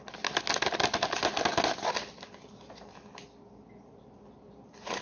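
Crinkling and rustling of a small paper MRE seasoning packet being handled in the hands: a dense run of quick crackles for about two seconds, then quiet, with one more short rustle near the end.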